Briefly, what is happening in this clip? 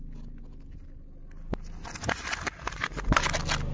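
A car tyre rolling slowly over small objects and crushing them, with crunching, crackling and scraping over the car's low idling engine. Several short takes follow one another, each breaking off abruptly.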